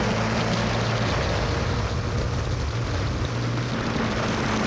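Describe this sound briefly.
Motorcycle engine running hard at track speed, mixed with heavy wind rush over the microphone.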